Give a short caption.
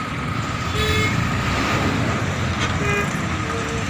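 Traffic-jam noise of bus and truck engines running, with short vehicle-horn toots several times.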